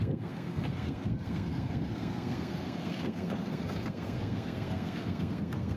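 Concrete mixer and hoist machinery running steadily on a roof-slab pour: a dense low mechanical drone with a few light knocks.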